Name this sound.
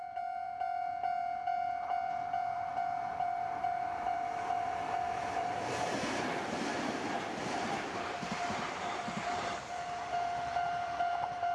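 crossing bell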